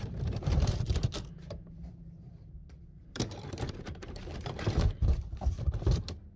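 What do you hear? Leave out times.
A heap of loose scissors clattering and jangling in a cardboard box as a hand rummages through them, in two bursts.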